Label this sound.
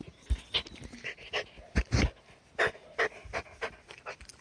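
dog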